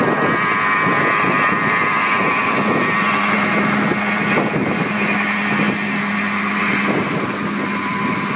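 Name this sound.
helicopter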